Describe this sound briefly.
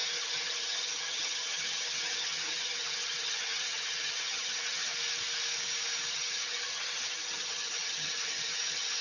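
Electric angle grinder with an 80-grit flap disc running steadily as it sands down fiberglass body filler on a car door.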